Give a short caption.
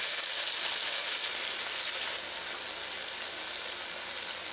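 Cubes of beef searing in hot oil in an enameled cast-iron Dutch oven.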